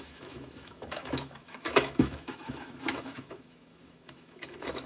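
Handling noise from a small cardboard box of plastic cake-topper figures being picked up and brought onto a wooden tabletop: a few scattered light clicks, taps and rustles.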